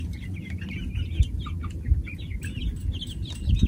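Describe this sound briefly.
A flock of young hens clucking and chirping as they feed at PVC-pipe feeders.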